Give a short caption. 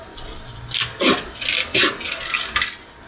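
Scissors cutting paper in irregular runs of crisp snips, with paper rustling between them and brief pauses.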